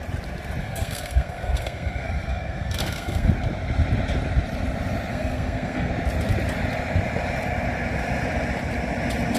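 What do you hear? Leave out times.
A truck engine running nearby.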